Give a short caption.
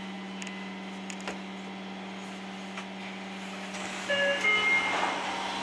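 Tokyo Metro Namboku Line train heard from on board: a steady hum with a few faint clicks.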